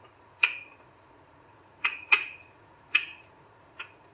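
Wooden rolling pin knocking against a hard worktop while puff pastry dough is rolled out: six sharp, short clacks at uneven intervals of about a second, each with a brief ring.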